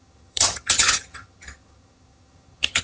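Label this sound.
computer keyboard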